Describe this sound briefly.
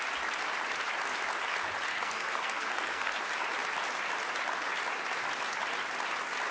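Audience applauding: dense, steady clapping from many hands that holds at an even level.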